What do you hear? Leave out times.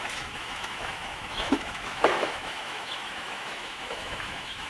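Steady outdoor background hiss with no speech.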